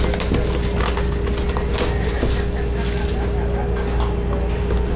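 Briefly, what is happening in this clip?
Plastic shrink-wrap crinkling as it is peeled off a cardboard trading-card box, with scattered light clicks and taps of fingers handling the box. A faint steady hum runs underneath.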